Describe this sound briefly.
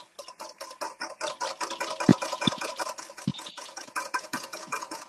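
Wire whisk beating egg yolks and vinegar in a stainless steel bowl, with rapid, rhythmic clicking and scraping of the wires against the metal: the yolks being whisked over gentle heat into a foamy sabayon, the base for hollandaise.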